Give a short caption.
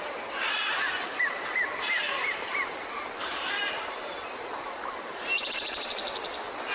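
Birdsong from several birds calling on and off.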